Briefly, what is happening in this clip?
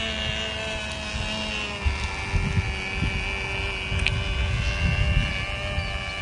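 Cox .049 Tee Dee two-stroke glow engine of a SIG Herr Star Cruiser model airplane in flight.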